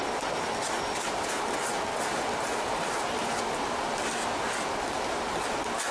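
A paintbrush stroking gesso onto a newspaper paper-mache figure: a series of short brushing strokes over a steady faint hiss, with two louder strokes about six seconds in.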